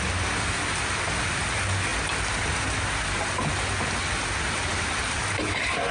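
Steady rain falling, an even hiss. About five and a half seconds in, a few knocks and scrapes as food is served from a wooden bowl onto a plate with a wooden spatula.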